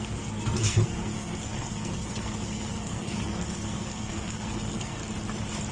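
Chicken adobo (chicken pieces and livers in their marinade) sizzling and simmering in a nonstick pan, a steady hiss with a light knock about half a second in.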